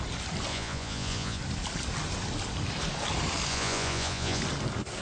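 Sea surf washing onto a beach, with wind rumbling on the microphone; the wash swells about three and a half seconds in.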